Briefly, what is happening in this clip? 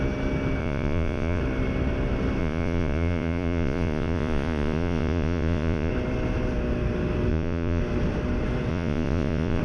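1952 BSA Bantam's two-stroke single-cylinder engine running at a steady cruising speed, with the rush of headwind over the handlebar-mounted microphone.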